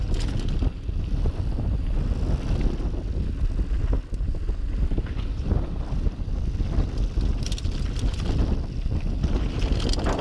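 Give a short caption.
Mountain bike riding a dirt trail: heavy wind rumble on the microphone over tyre noise, with the bike rattling and clattering over bumps and a few louder clatters along the way.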